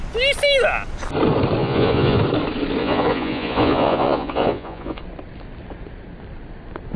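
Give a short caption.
A WLToys 124019 RC buggy driving on loose gravel: the electric motor whines steadily while stones crackle and click under the tyres, with wind rumbling on the microphone.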